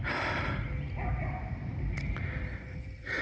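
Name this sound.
breathing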